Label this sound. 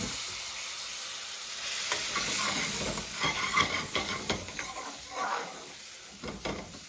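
sizzling pan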